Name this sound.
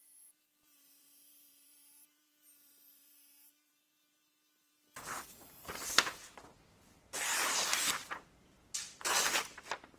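paper cutting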